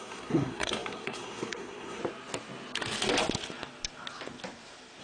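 Hands working modelling clay on a wooden table right at the microphone: scattered taps, knocks and rubbing, with a louder rustling burst about three seconds in.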